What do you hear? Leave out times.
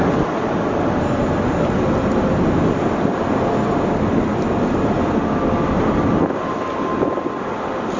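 The ferry Tsukushi's engines and propeller wash running steadily as the ship pulls away from the quay, with wind on the microphone.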